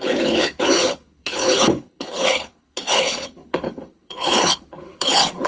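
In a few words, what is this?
file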